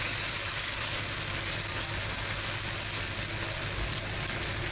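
Steady, loud sizzle of marinated chicken pieces shallow-frying in hot refined oil in a pan.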